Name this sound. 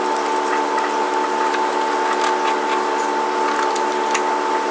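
bracket bolt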